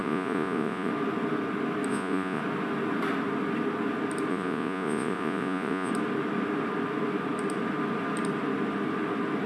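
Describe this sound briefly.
Steady machine hum and whir with a constant tone, with faint light clicks scattered through.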